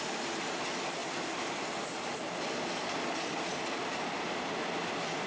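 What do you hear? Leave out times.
Trains running past close by on the station tracks: the steady, loud rumble and rattle of steel wheels and coaches over the rails, as a diesel railcar set and a train of passenger coaches pass each other.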